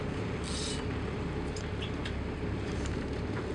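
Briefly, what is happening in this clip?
A boat's inboard engine running steadily at low speed.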